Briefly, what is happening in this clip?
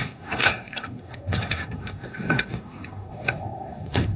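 Irregular clicks, clinks and light rattles of hand tools and metal parts being handled during starter motor removal, mixed with rubbing and scuffing close to the microphone.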